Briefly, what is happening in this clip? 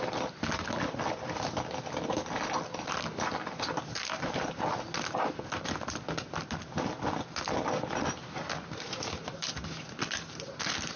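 Small plastic and glass nail-art pots and bottles being handled and packed into a fabric kit bag: many irregular light clicks, knocks and rustles, with some crinkling of plastic and paper.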